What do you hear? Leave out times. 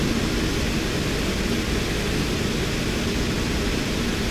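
Steady low hum and hiss of background noise, unchanging throughout, with no distinct events.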